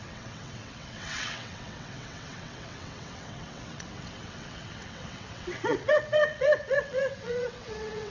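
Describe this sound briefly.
Children laughing in quick, repeated bursts, in two long fits, over a steady low hum.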